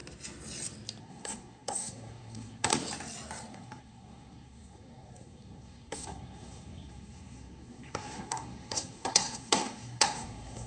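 Metal spoon stirring semolina halwa in a stainless steel bowl, clinking and scraping against the bowl in irregular sharp taps, with a quieter stretch in the middle.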